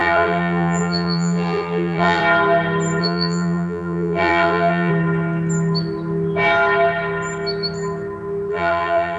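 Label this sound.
church bell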